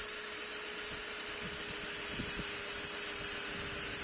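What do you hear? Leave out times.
DeWalt DCD777 20V cordless drill/driver running steadily under load as an old, dull wood bit with a centre point bores through a block of oak, the motor holding one even pitch.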